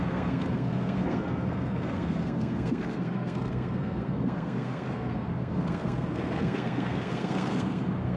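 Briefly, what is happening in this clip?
A boat's engines running with a steady low drone, under the rush of water and gusts of wind on the microphone.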